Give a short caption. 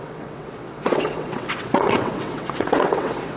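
Tennis rally on a hard court.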